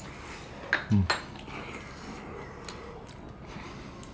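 Wooden spoons scraping and knocking against a metal pan while food is scooped out, with a cluster of sharp clicks about a second in.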